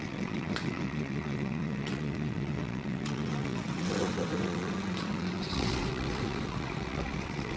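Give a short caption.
A car engine idling steadily.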